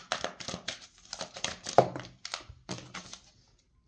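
Tarot cards being handled and drawn from the deck: a run of quick card clicks and flicks, with one louder knock about two seconds in, dying away shortly before the end.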